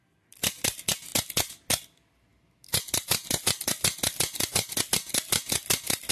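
Taiwan-made Lightning out-the-front (OTF) automatic knife being fired repeatedly, its spring-driven blade snapping out and back with a sharp metallic click on each stroke. A quick run of about eight clicks comes first, then after a short pause some thirty more at about seven a second.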